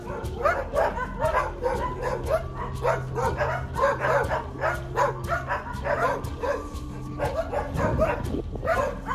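Several dogs barking nonstop, short sharp barks and yaps overlapping each other in a rapid chorus, over a steady low hum.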